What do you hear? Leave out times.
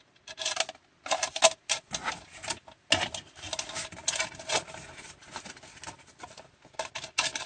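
Handling sounds of a 3D-printed plastic handle and a fabric folding fan. First come scattered clicks and taps as the handle is pressed onto the fan's wire rim.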